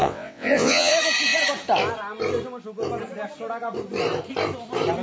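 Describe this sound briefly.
Piglet squealing while restrained and injected with a syringe.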